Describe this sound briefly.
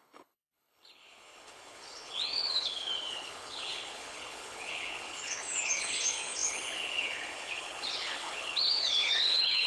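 Several birds calling and singing over a steady outdoor hiss.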